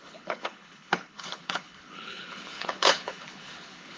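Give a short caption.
Scattered clicks and light knocks from gloved hands working the controls of a Poulan Pro snowblower that is not running.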